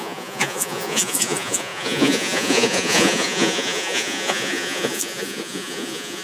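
Water splashing and churning as an electric golf cart drives into a shallow pond, swelling about two seconds in, loudest around three seconds and then easing off. A few sharp clicks and knocks come in the first second and a half, and one more near the five-second mark.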